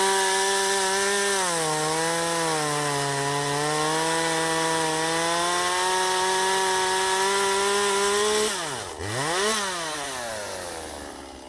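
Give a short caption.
Ryobi two-stroke gas chainsaw cutting through pine logs at full throttle, its pitch sagging and recovering as the chain bites into the wood.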